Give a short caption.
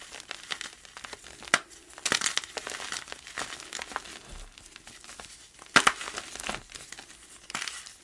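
Gym chalk crumbled by hand: irregular crunches and crackles as re-formed chalk blocks break into pieces in loose powder.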